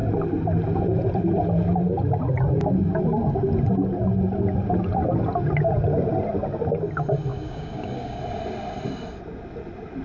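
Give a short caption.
Underwater ambience.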